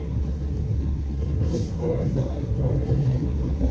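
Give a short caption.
ES2G Lastochka electric train heard from inside the carriage while running at speed between stations: a steady low rumble of the running gear on the track.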